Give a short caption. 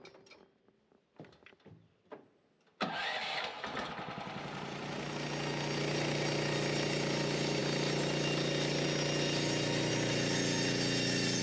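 Knocks and scrapes of a log being levered and set on a sawmill bed.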